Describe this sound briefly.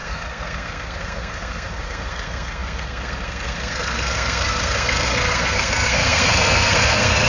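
Diesel locomotive pulling a freight train, drawing near and passing close under power.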